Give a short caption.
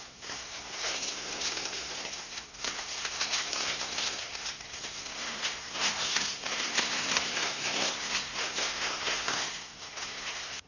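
Paper masking and plastic masking film being peeled off a freshly painted van and crumpled: continuous crinkling and rustling, with a few sharper crackles.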